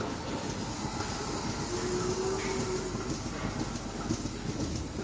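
Milking parlour machinery running steadily, the milking system's vacuum pump and pulsators, with cows' hooves clattering on the concrete floor.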